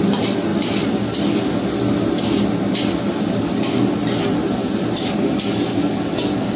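A metal spatula stirring and scraping food around a large iron karahi in short, irregular strokes about once or twice a second, over a steady roar from the gas burner and the sizzle of frying.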